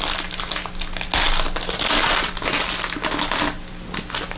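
Plastic wrapping on a box of baseball trading cards crinkling and tearing as it is unwrapped, in irregular bursts, the loudest about two seconds in.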